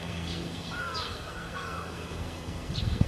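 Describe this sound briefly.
Outdoor birdsong.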